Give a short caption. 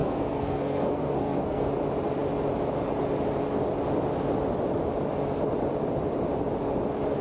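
Brushless electric motor and propeller of an RC foam airplane (Turnigy 3542 motor turning a 10x7 prop), heard through the onboard camera with wind rushing over the airframe.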